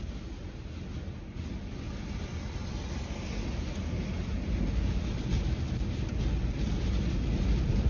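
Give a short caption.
A vehicle driving through a heavy downpour.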